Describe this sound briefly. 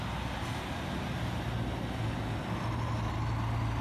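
A Western Star prime mover's diesel engine runs loudly and steadily as the truck pulls through a roundabout close by with its trailer.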